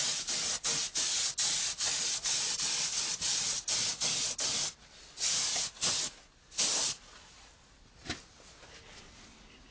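Pressurised spray hissing from a hand-held nozzle in a rapid string of short bursts, about three a second, for the first five seconds. Two longer blasts follow, about five and a half and seven seconds in, and then the hissing stops.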